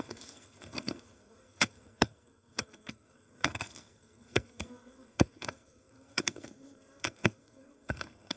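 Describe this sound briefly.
Wild honeybees buzzing in a steady low hum around their disturbed nest.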